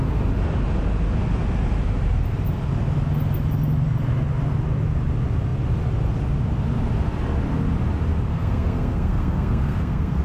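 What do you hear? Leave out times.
Steady road and traffic noise heard from a vehicle moving through city streets, with a continuous low engine drone.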